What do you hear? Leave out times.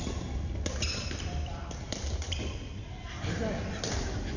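Badminton play in a large gym: sharp racket strikes on the shuttlecock and shoes squeaking on the wooden floor, many short hits throughout, echoing in the hall under a background of voices from the other courts.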